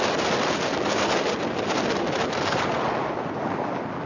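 Wind rushing and buffeting over the microphone from a vehicle moving at highway speed, a loud steady rush that softens slightly near the end.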